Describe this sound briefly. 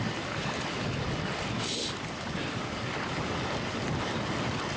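Gusty wind buffeting the microphone, a steady low rumble of noise.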